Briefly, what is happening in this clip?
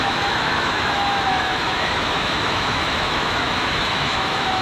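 Heavy rain pouring down steadily, a dense even hiss, with a few faint brief tones in the background.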